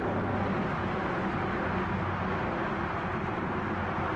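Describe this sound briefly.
Royal Air Force Airbus A400M Atlas climbing out after takeoff: the drone of its four TP400-D6 turboprops, a strong, steady low propeller hum over a rushing noise.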